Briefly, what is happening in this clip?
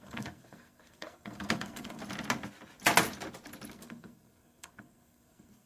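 Hands working on a refrigerator water inlet valve and its plastic fittings: irregular clicks, knocks and rattles of plastic and metal parts, some sharper knocks standing out among the quieter handling noise.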